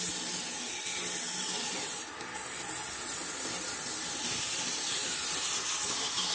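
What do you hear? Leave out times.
Bandsaw running and cutting a curve through a thick block of hardwood: a steady, loud hissing saw noise with four brief dips in level.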